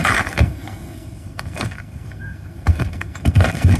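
Light clicks and taps of handling, in two short clusters: a few near the start and a quicker run about three seconds in.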